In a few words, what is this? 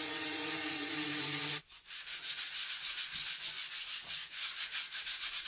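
sanding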